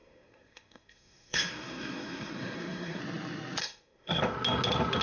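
A long stick-type gas lighter lighting candles: a sharp click about one and a half seconds in, then a steady hiss for about two seconds that ends with another click. After a short pause, a second stretch of steady noise runs to the end.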